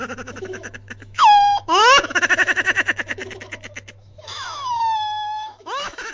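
High-pitched laughter in squealing bursts: rising squeals, then a fast run of quick 'ha' pulses, then a long falling wail, with a steady low hum beneath.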